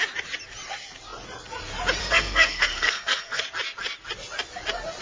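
Children laughing and squealing in quick high-pitched bursts, loudest about two seconds in.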